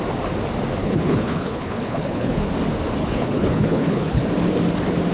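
Wind rumbling on the microphone over waves, with a boat's engines droning more steadily from about halfway through.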